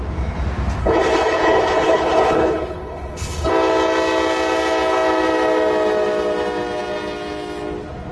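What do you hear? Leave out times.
Diesel freight locomotive's multi-note air horn sounding the grade-crossing signal.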